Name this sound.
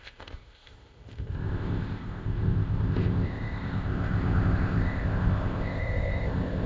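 pickup truck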